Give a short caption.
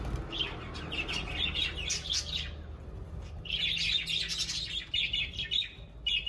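A flock of budgerigars chattering in bursts of rapid, high chirps, with bouts of wing flapping among them.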